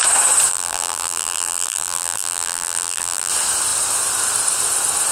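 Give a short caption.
Crickets trilling in a steady, high-pitched chorus, with a few sharp clicks.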